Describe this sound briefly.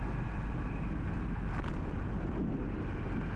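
Car driving, steady engine and road noise heard from inside the cabin.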